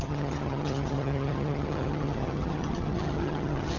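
Steady low rumbling room noise in a classroom, with faint scattered ticks.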